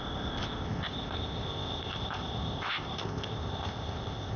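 A cricket trilling on one steady high pitch, breaking off for a moment a few times, with a few sharp scuffs of footsteps on debris.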